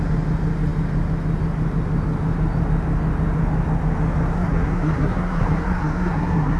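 Steady low drone of a running engine: a constant hum that holds the same pitch throughout, with no rise or fall.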